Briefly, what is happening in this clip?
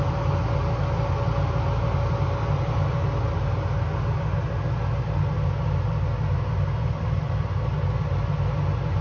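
Supercharged LS-swap V8 in a 1985 Camaro IROC-Z idling steadily, with a constant high tone over the engine's rumble.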